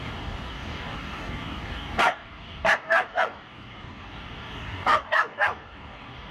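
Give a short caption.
Dog barking in short, sharp barks.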